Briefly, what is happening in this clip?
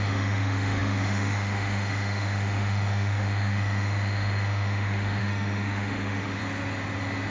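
Fire engine's engine idling steadily: a deep, even hum with a faint steady high whine over it.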